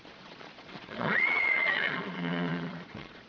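Horse whinnying once, starting about a second in: a shrill call that holds high, then drops to a lower, fading tone.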